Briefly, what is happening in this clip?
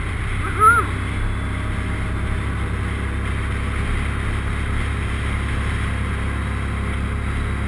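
Can-Am Outlander ATV engine running steadily while riding along at an even speed, with wind noise on the helmet microphone.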